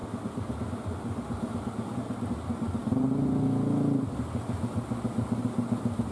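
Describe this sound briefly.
Inboard engine of a wooden fishing boat running close by with a rapid, even pulsing beat.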